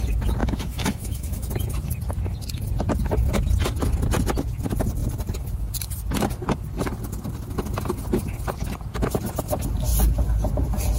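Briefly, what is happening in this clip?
Scattered light clicks and taps, irregular and spread throughout: small screws being handled and started by hand into an ATV's shift guide.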